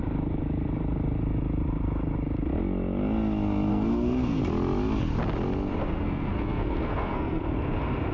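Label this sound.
motorcycle engine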